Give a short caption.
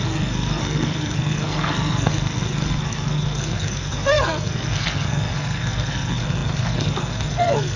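Steady high-pitched drone of insects in the forest, over a low steady hum.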